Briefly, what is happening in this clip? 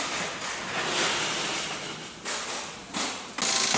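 Wooden knocks and clatter as plywood cable-drum parts and boards are handled, bolted and rolled.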